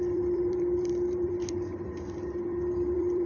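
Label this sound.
machine hum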